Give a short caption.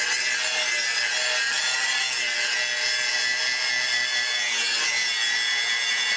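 Handheld angle grinders with abrasive discs grinding the flat of a leaf-spring steel cleaver blade. A steady motor whine runs under the hiss of the disc on the steel, and its tone shifts a few times.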